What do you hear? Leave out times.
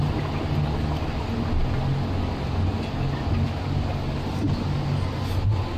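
Tom yam sauce simmering in an aluminium wok on the stove.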